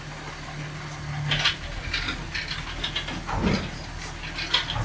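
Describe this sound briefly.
A vehicle engine running steadily at idle, with scattered metallic clanks and knocks as a heavy diesel engine hanging from a shop engine hoist shifts and is drawn out of a truck's engine bay.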